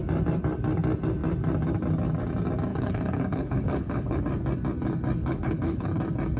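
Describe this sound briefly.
Mazda rotary engine running steadily, its exhaust giving a rapid, choppy, evenly pulsing note at a constant engine speed.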